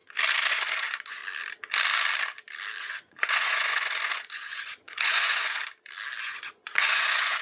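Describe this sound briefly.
Pull-cord clockwork mechanism of a plastic turtle bath toy running.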